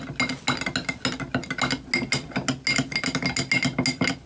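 Metal spoon stirring gummy candy mixture in a small glass bowl, clinking against the glass several times a second with short ringing notes.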